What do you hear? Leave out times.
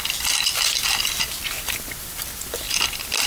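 Shiba Inu puppy eating dry kibble from a bowl: irregular crunching and sharp clicks of kibble against the bowl, coming in quick clusters.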